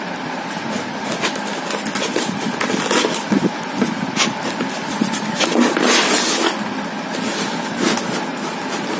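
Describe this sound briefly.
Handling noise from a plastic full-face helmet being taken apart, with scattered clicks and rubbing of the shell and its fitted padded liner over a steady background hum.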